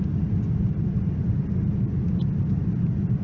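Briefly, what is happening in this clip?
Steady low rumble of cabin noise aboard a Boeing 787-9 airliner, with a few faint small clicks now and then.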